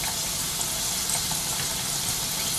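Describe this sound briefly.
Shrimp toast deep-frying in hot oil turned up high to brown the bread: a steady crackling sizzle. Wooden chopsticks click now and then as the pieces are turned.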